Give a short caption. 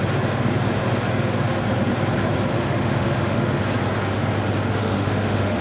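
Electric grape-processing machinery running steadily.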